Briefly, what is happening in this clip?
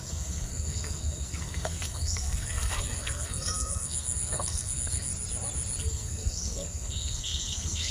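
Outdoor ambience of insects and birds: a steady high-pitched insect drone.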